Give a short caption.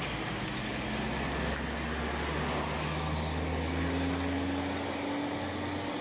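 A motor vehicle's engine running close by.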